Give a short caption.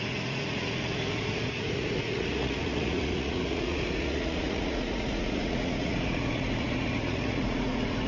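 Tractor diesel engine running while driving on the road.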